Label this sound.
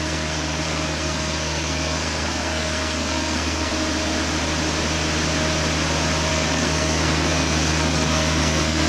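crop sprayer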